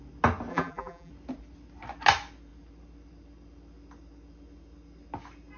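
A ceramic mug set down on a tiled countertop with two sharp clinks, then a short clatter about two seconds in, the loudest sound, and a last light knock near the end as the plastic electric kettle is handled and lifted off its base.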